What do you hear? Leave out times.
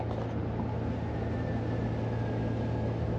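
Outside air and distant city noise rushing in through the open window of a Ferris wheel cabin.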